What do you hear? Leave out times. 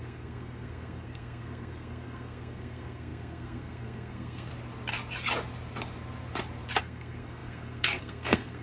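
Steady low hum of a commercial kitchen.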